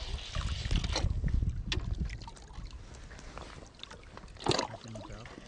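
Lake water sloshing and splashing around a wading angler, with wind rumbling on the microphone. A few sharp knocks, the loudest about four and a half seconds in, come from gear being handled at an aluminium fishing ladder.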